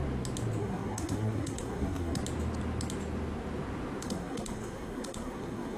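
Computer mouse clicking repeatedly, a string of sharp clicks, many in quick pairs, as frames of a weather-model loop are stepped through. A faint low hum sits under the clicks for the first half.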